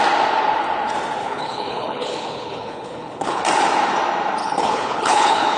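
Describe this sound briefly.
Frontenis doubles rally.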